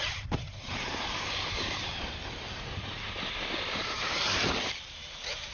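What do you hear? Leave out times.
Arrma Kraton 8S RC monster truck driven flat out on dirt: its brushless motor whine rises and falls with the throttle over heavy wind rumble on the microphone.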